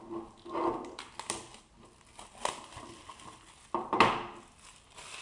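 Plastic shrink wrap crinkling as it is peeled off a metal Pokémon trading card tin, in several short crinkles with the loudest about four seconds in.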